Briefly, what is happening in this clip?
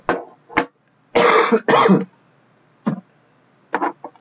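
Handling noises: a cardboard trading-card box and the camera being moved about on a wooden desk, in scattered knocks, taps and rustles.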